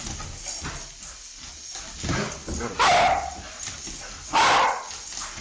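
A Rhodesian ridgeback and a beagle scuffling as they fight, with two loud barks, about three and four and a half seconds in.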